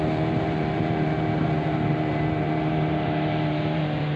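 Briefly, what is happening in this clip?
A small river boat's motor runs steadily.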